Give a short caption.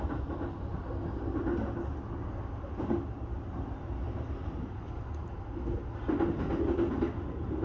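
Electric commuter train running at speed, heard from inside the leading car: a steady low rumble with irregular clicks and knocks from the wheels on the rails.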